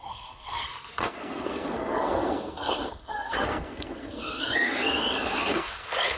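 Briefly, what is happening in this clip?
Arrma Notorious 6S brushless RC monster truck driving hard over asphalt.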